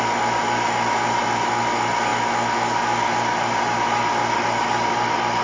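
Electric vacuum pump running steadily with a hum and a whine, pulling the air out of a reaction flask before it is filled with hydrogen. The sound cuts off abruptly near the end.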